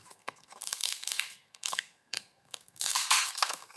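Plastic packaging crinkling and rustling in irregular bursts with small clicks, as a figurine is handled and unpacked from it.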